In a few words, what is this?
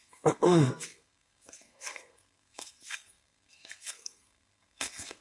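trading cards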